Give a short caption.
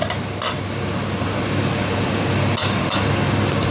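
Cookware clinking: a metal slotted spoon knocks and scrapes against a frying pan and a white ceramic dish while pasta in cream sauce is spooned out.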